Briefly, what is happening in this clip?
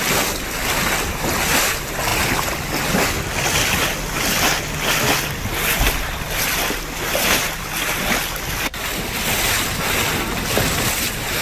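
Boat under way: a rush of wind and water with an even, repeating pulsing.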